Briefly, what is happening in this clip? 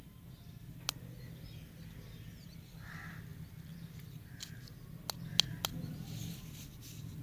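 Paper and foil candy wrappers crinkling, crackling and tearing as they are peeled open by hand, in many sharp irregular clicks over a steady low rumble.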